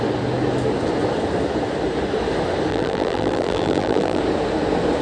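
Steady droning background noise, strongest in the low-middle range, with a few faint light clicks about two thirds of the way through.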